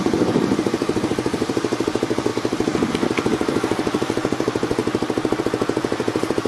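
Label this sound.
ATV engine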